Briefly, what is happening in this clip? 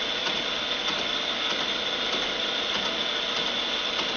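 Brown & Sharpe No. 2 universal milling machine face-milling a lathe compound rest with a 5-inch carbide-tipped shell mill under power feed.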